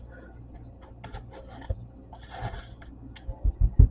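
Kitchen handling sounds as breaded chicken pieces are shaken off and set on a parchment-lined pan: scattered light taps and rustles, a short scratchy rustle about two and a half seconds in, then a few dull thumps near the end.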